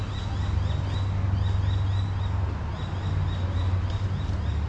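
A bird calling in runs of short, high, downward-sliding chirps, about three a second, over a steady low rumble.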